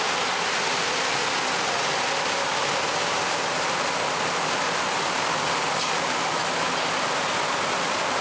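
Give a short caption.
An MR-63 rubber-tyred metro car running at speed through a tunnel, heard from inside the car: a steady, loud rumble of tyres and running gear.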